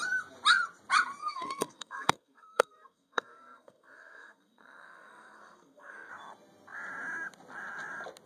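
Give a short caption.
Three-week-old puppies whimpering and squealing in short, high-pitched cries that bend up and down in pitch.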